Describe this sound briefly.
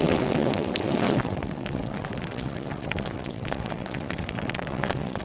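Wind rushing and buffeting over a pole-mounted action camera's microphone while snowboarding down a run, mixed with the board sliding and scraping over the snow. A few short knocks stand out from the steady rush.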